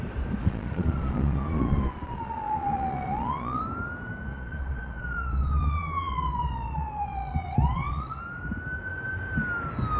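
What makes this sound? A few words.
siren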